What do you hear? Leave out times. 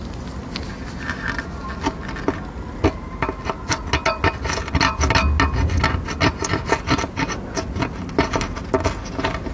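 Metal pick scraping leaked capacitor electrolyte and corrosion off an ECU circuit board, making irregular runs of small scratches and clicks.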